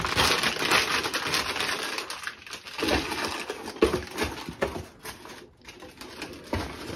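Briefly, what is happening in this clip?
Packaging crinkling and rustling as it is handled.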